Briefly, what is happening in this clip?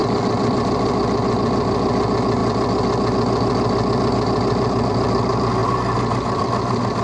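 Timken extreme-pressure test machine running: its electric motor spins a steel test bearing against its race in an oil bath treated with Petron Plus while pressure is applied through the lever arm. The sound is a fast, even mechanical rattle with a thin high whine.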